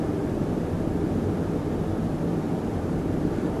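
Steady low background rumble with no speech.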